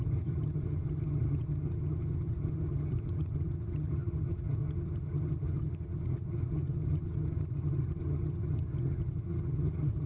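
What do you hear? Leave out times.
Steady, deep drone of a jet airliner's engines and rushing air, heard from inside the passenger cabin during the climb after departure.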